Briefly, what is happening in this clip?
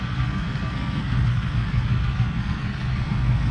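Steady low engine drone.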